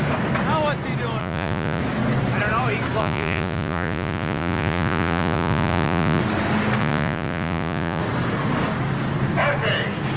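Race car engines running steadily as stock cars circle a dirt oval track, with indistinct voices over them about a second and two and a half seconds in.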